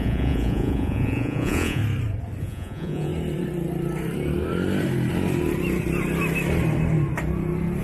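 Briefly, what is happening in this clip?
Street traffic.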